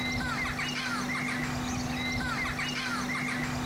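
Canada goose goslings peeping: many short, high-pitched falling calls, overlapping and repeating several times a second, over a steady low hum.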